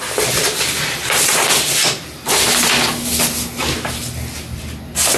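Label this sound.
record sleeve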